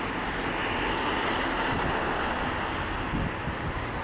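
Road traffic going by, swelling to a peak about two seconds in and then easing, with wind buffeting the microphone.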